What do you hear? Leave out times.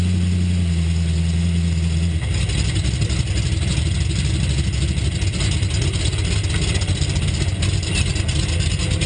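Dirt-track race car engine idling, heard from inside the cockpit.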